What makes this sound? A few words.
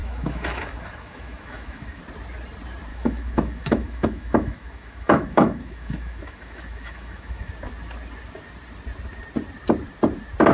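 hammer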